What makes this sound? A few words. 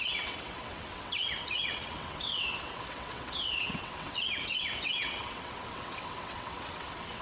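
bird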